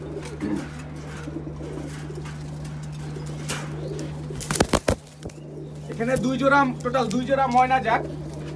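Domestic pigeons cooing in a wire cage, the coos coming mostly in the second half. A brief flurry of sharp clicks or knocks falls around the middle, over a steady low hum.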